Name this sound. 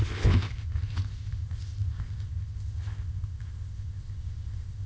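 rooster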